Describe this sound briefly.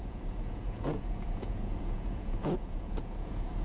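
Steady low rumble of motor-vehicle noise.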